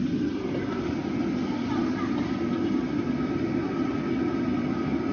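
Steady low rumble of a commercial kitchen's gas wok burner and overhead extraction hood running.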